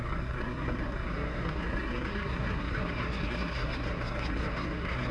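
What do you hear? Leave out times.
Campervan engine running with a steady low hum.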